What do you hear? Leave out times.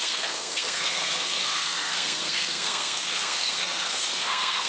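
Spray booth jets hissing steadily as mist blasts a chain-hung tractor transmission housing.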